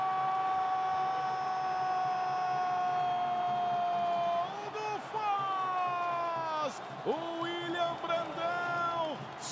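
A sports commentator's drawn-out goal cry: one long "gol" held on a steady note for about five seconds, then more long shouts that drop in pitch at their ends. A crowd cheers underneath.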